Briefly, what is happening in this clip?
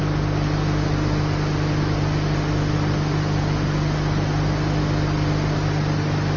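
Steady hiss with a low, constant mains hum, and no separate sounds on top: the noise floor of an old film recording. The knife work on the clog is not heard.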